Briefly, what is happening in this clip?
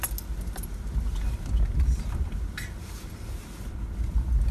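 Inside a Jeep's cabin crawling along a snowy off-road trail.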